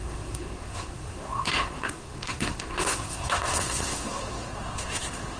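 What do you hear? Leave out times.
Hands handling in-ear earphones and their cardboard box: scattered small clicks, taps and rustles.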